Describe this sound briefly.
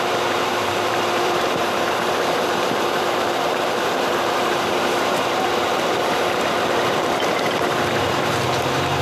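Steady mechanical hum with a constant tone over a noisy hiss, like a fan or motor running.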